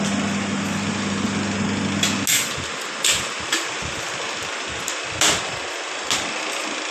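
Realme TechLife 7.0 kg semi-automatic washing machine's motor humming steadily, then cutting out suddenly about two seconds in, as the faulty spin timer returns to off. A few sharp clicks follow.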